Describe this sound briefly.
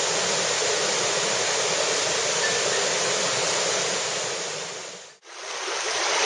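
River water running over a shallow riffle as a steady rushing wash.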